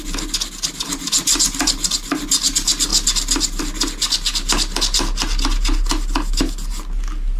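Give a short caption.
Fingers rubbing briskly back and forth over a scratch-art card, wiping loose flakes of scraped-off black coating from the surface. The strokes are rapid and continuous.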